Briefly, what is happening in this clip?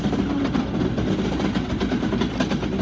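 Class 73 locomotive 73107 working a train uphill, heard from the train.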